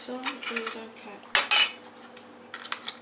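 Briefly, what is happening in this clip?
China saucer clinking and knocking on a wooden table as a cat licks it and nudges it about, in scattered clicks.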